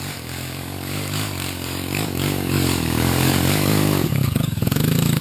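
Dirt bike engine coming up the trail, growing steadily louder, then running close by under throttle with a rapid, choppy beat from about four seconds in.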